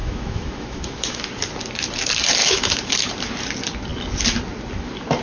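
Plastic wrapper of a Mr. Big candy bar crinkling in the hands. A few sharp crackles lead into a dense burst of crinkling about two seconds in, then scattered crackles.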